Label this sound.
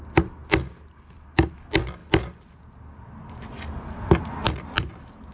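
knife chopping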